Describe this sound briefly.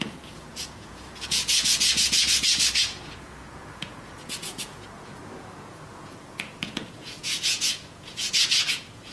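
Hands rolling and smoothing a piece of fondant between palms and fingers.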